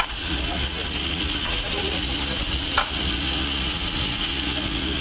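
Handheld electric fish scaler running steadily, its motor humming as the rotating head scrapes scales off a fish. There are two sharp clicks, one just after the start and one about three seconds in.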